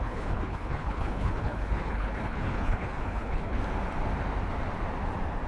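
Wind buffeting the handheld microphone: a steady low rumble with fast, uneven swells and a hiss above it.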